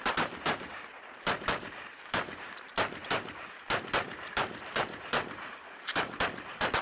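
Rapid gunfire from two shooters at once: a 9mm pistol and an AR-15-style rifle, several sharp shots half a second in uneven strings with short pauses between them.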